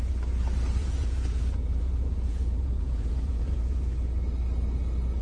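Steady low rumble inside the cabin of a 2010 Toyota Corolla Altis as its engine idles.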